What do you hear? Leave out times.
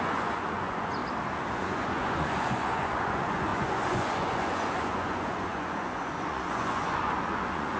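Steady rush of motorway traffic, cars and lorries passing beneath, with an ICE-T tilting train going by on the railway alongside, so quiet that it hardly stands out above the road noise.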